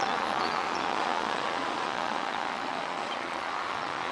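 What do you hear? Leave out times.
Outdoor ambience on an open field: a steady broad hiss, with small birds chirping briefly and often overhead.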